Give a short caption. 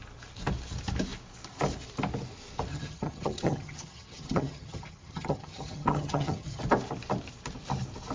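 Gloved hands unscrewing a threaded PVC drain fitting from the outlet of a plastic AC condensate drain pan: irregular clicks and scrapes of plastic threads and handling.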